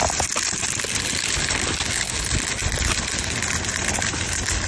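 Irregular crackling and rustling from walking along an asphalt path while pushing a stroller: small wheels rolling over the rough surface, with footsteps and handling noise from the phone.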